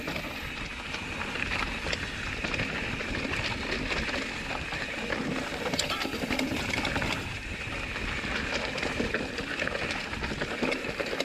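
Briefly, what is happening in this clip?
Mountain bike ridden fast along a dirt forest singletrack.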